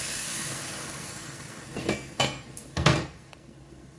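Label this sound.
liquid in hot pan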